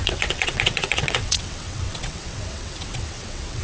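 Typing on a computer keyboard: a quick run of keystrokes in the first second and a half, then a few single, spaced-out key clicks.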